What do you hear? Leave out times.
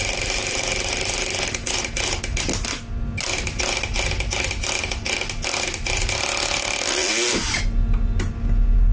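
Toyoko 16.8 V cordless screwdriver's motor whirring as it drives a small screw into wood.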